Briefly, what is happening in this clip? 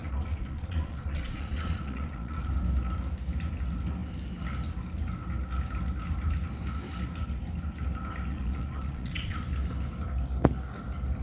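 Cats eating wet food from bowls.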